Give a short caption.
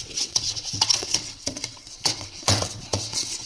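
A plastic DVD case and its loose plastic wrap being handled: irregular taps, clicks and rustles.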